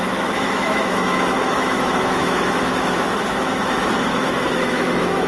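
Engine of an off-road vehicle running steadily as it drives along a dirt track, heard from on board, with a constant even hum.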